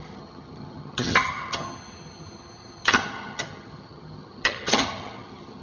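Pneumatic press of a high-frequency plastic welding machine working through a cycle: a series of sharp mechanical clacks as the head comes down and lifts, about five in all, with a thin high whine for about a second between the first two.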